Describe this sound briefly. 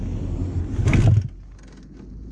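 Motorcycle engine sounds.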